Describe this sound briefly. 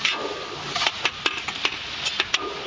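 Hot oil bubbling and sizzling hard in a wok over a charcoal fire, a steady hiss peppered with many sharp crackles and pops.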